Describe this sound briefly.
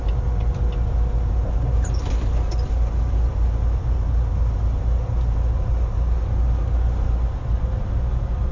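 Steady low rumble of a semi truck cruising at highway speed, engine and tyre noise heard from inside the cab.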